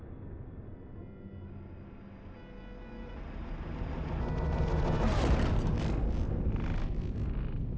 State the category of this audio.
Sound effects > Other